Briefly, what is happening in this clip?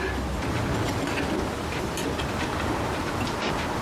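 Light, irregular clicks and clinks of oil-soaked clutch friction and steel plates being slid one after another into the clutch basket of a 1999 Kawasaki ZX7-R.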